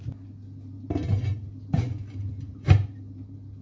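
A heavy lid is put onto an enamelled cast-iron cocotte. There is some handling noise, then a light knock, then a sharp clank near three seconds in as the lid seats on the pot.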